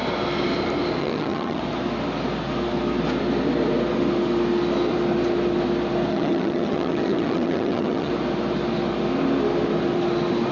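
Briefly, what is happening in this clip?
Steady indoor background noise with a constant low hum, like ventilation.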